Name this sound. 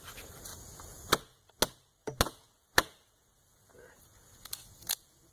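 wood splitting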